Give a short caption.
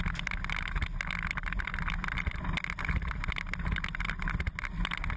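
Flat-nose school bus's engine running at a steady speed, heard from inside the cab: a loud, constant din with a low hum that swells and fades now and then.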